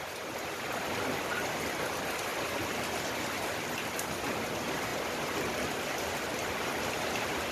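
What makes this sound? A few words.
rain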